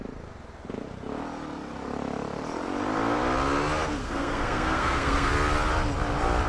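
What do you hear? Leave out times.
Yamaha WR155R's single-cylinder engine accelerating.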